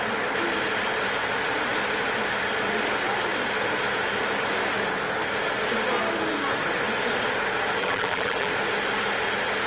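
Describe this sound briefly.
KiHa 110 series diesel railcar idling steadily at the platform, a loud even engine drone with hiss.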